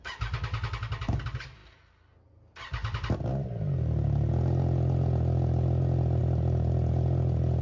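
Harley-Davidson FXDR 114's Milwaukee-Eight 114 V-twin being started through its newly fitted exhaust. A first crank of about a second and a half does not catch. A second crank about three seconds in fires, and the engine settles into a loud, steady idle.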